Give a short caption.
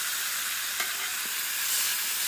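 Steaks searing on a hot flat-top griddle.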